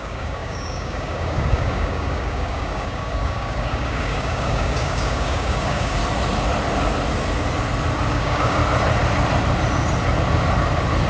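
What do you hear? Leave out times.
Diesel locomotives of Alco type approaching with a train, the engine rumble growing steadily louder over the half minute, with a faint steady tone above it.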